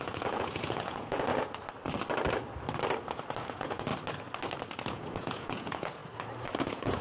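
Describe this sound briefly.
Irregular crackle of blank small-arms fire: many sharp shots overlapping, in places packed into quick runs like machine-gun bursts.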